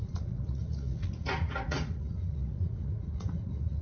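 A few small clicks and clinks of a leather handbag's silver metal clasp hardware being handled as a plastic tag is worked off it: two about a second and a half and two seconds in, another near the end. Over a steady low hum.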